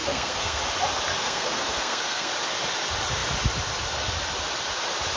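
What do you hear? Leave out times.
Steady rushing of a waterfall pouring into a rock pool.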